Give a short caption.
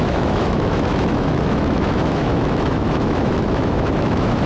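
Steady low rumble of wind and tyre noise at highway speed, from a vehicle travelling alongside a semi-truck pulling a tanker trailer. No distinct engine note stands out.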